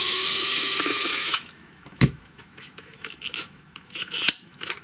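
Small electric screwdriver running for about two seconds, its whine rising slightly in pitch as it backs out the battery-cover screw. After it stops come a sharp click and a few lighter clicks from handling the plastic case.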